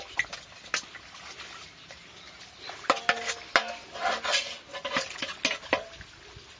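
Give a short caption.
Small metal bowl scooping muddy water in a shallow ditch: splashes and pours, with clinks and scrapes of metal against a larger steel basin, in several bursts.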